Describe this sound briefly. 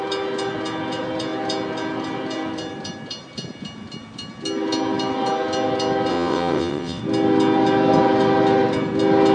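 Union Pacific GE ES44AC freight locomotive sounding its multi-chime air horn in a series of long and short blasts for a grade crossing, growing steadily louder as the train approaches.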